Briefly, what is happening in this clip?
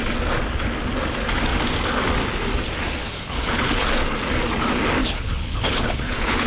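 Scott Ransom 29er full-suspension mountain bike chattering and rattling at speed over a rough, choppy downhill trail, with wind rushing over a chin-mounted action camera.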